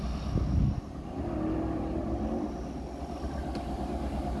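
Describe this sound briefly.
Low, steady rumble of a distant vehicle engine.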